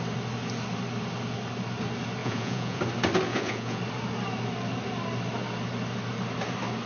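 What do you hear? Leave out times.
A steady mechanical hum with a low, even drone under a constant hiss.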